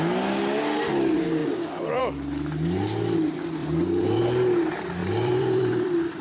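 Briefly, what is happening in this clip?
Lifted 4x4 off-road engine revved hard again and again as the vehicle works through deep mud.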